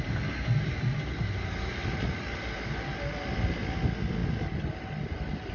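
Steady low rumble of a vehicle's engine and road noise, running continuously.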